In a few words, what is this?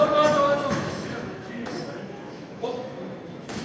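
bell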